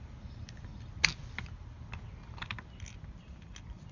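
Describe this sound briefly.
Scattered clicks and knocks of a Manfrotto 410 geared head's quick-release clamp and plate being handled and taken apart.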